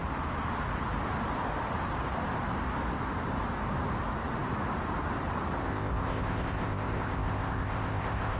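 Outdoor garden ambience: a steady low background rumble with faint, short high bird chirps about five times.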